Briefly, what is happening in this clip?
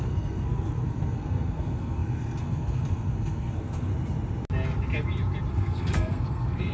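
Cabin of a Boeing 737-8 airliner parked at the gate: a steady low rumble of the aircraft's running air systems, with passengers' voices murmuring and small knocks and clicks in the background.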